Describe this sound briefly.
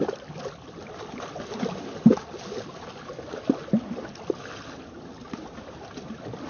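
Small choppy waves lapping and splashing against shoreline rocks, with irregular slaps and gurgles.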